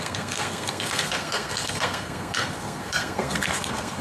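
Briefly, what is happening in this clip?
Irregular handling noises in a small room: rustling like paper.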